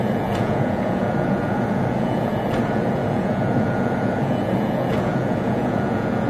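Converted 8-ton log splitter forging press running steadily, its motor and hydraulic pump making an even hum with a faint high whine as the dies squeeze a hot steel bar. A few faint clicks come through, about two seconds apart.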